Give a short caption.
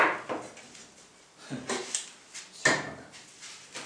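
About half a dozen separate clanks and knocks of steel being handled.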